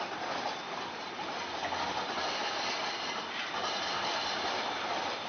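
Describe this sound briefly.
Houston METRORail light-rail train passing on street track: steady rolling noise of wheels on rail, with clicks, fading as it pulls away.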